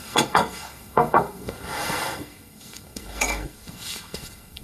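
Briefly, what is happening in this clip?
Tableware clinking: a spoon, bowl and cup knocked together and set on a small table, heard as a handful of separate clinks, some with a short ring.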